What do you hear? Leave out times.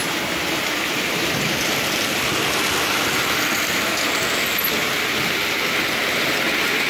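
Märklin model trains running on their layout track: a steady whirring rush of small wheels and motors.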